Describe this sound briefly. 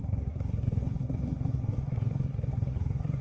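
Benelli Patagonian Eagle 250 cc V-twin engine idling steadily through its exhaust, which has been split into separate left and right pipes.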